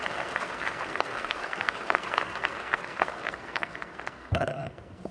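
Audience applauding, a dense patter of many hands clapping that dies away about three and a half seconds in. Two brief, separate noises follow near the end.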